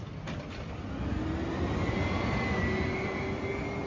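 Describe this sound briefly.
Natural-gas engine of a Peterbilt 320 automated side-loader garbage truck running with a hydraulic whine that rises and falls as the arm works.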